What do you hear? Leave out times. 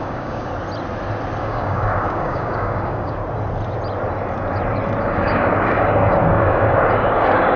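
Boeing 777-300ER on final approach, its twin GE90 turbofans making a steady jet rush that grows louder as the airliner nears.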